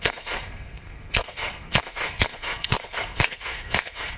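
Ruger Mark I .22 Long Rifle semi-automatic pistol firing eight single shots, each a sharp crack with a short echo, the first about a third of half a second in and the rest coming roughly two a second. The pistol fires shot after shot without a malfunction.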